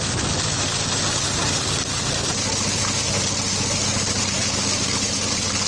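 Water gushing from a tanker truck's hose and splashing into a concrete water basin, a steady hiss and splash, with the truck's engine running steadily underneath as a low hum.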